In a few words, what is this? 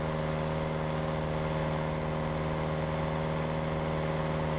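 paramotor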